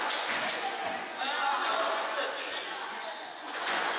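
Squash ball struck by rackets and smacking off the court walls, several sharp knocks in quick succession in the first second of a rally.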